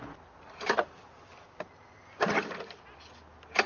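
Three short pulls on a push mower's recoil starter rope, a little over a second apart. The engine barely turns over and does not fire, because oil has filled the cylinder and hydro-locked it.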